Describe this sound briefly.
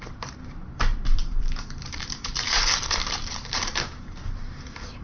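Hockey card pack wrappers crinkling and tearing as the packs are opened by hand.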